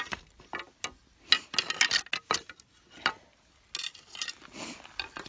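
Dry shed deer antlers clacking and knocking against each other and the rocky ground as they are handled and set down: a quick run of sharp clicks and clatters, with a second flurry near the end.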